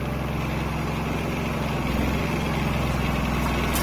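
Predator 3500 inverter generator's single-cylinder engine running steadily. About two seconds in, the engine note grows louder as a heat lamp is plugged in and the generator takes up the load.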